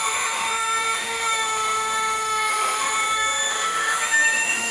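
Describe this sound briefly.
Moonlight aluminium-body router, mounted under a woodworking machine's table, running at speed and cutting a profile along a wooden plank.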